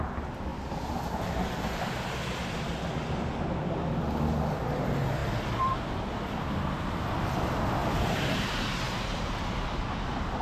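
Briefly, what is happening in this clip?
Road traffic passing.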